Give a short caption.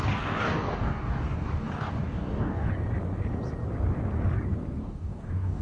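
Wind buffeting the camera microphone in paraglider flight: a steady low rumbling rush that swells and eases.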